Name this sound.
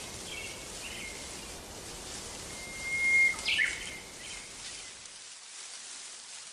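rain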